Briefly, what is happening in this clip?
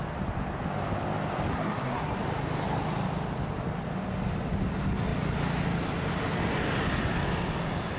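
Road traffic noise with the steady hum of a tour coach's diesel engine as it moves off down the road.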